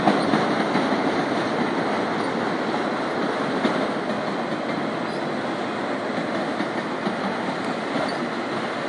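Freight train of autorack cars rolling past: a steady rumble and rattle of steel wheels on the rails, easing off slightly toward the end.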